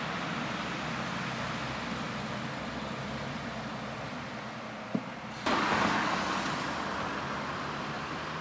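Outdoor street ambience of steady road traffic noise, with a short click and then a sudden louder swell of noise about five and a half seconds in that fades away over a second or so.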